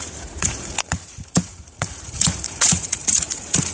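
Stone hand axe chopping at a small branch where it meets a slender tree trunk: about eight irregular blows of stone on bark and wood, with a brief pause near the middle.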